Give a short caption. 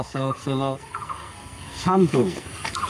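Men's voices talking in short, quick phrases.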